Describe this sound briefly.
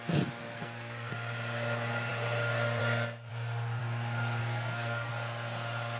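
Steady hum of a motor-driven floor-cleaning machine running.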